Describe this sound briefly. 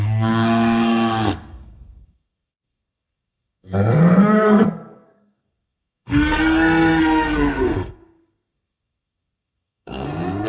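Cows mooing.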